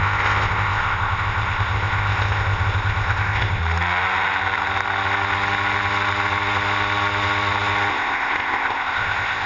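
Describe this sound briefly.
Desert Aircraft DA-150 twin-cylinder two-stroke gasoline engine and propeller of a large-scale aerobatic model plane running in flight, heard on board.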